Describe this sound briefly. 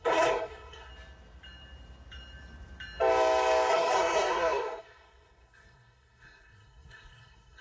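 A Norfolk Southern diesel freight locomotive's multi-chime air horn sounds a long blast, a short one and another long one, the crossing signal pattern, as the train rolls past.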